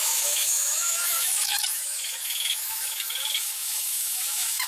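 Metal tweezers clicking against a TV motherboard as a small 431 regulator part is set in place for soldering: a few sharp clicks about one and a half seconds in and a cluster near the end, over a steady faint hiss.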